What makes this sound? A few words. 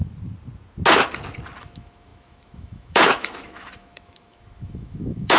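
pistol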